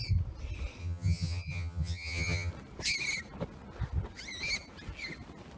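A series of about six short, high-pitched animal cries, squealing with a bending pitch, coming every second or so.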